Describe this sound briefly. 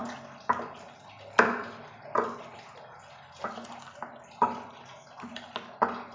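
Wooden pestle crushing and pounding green chilies into sambal.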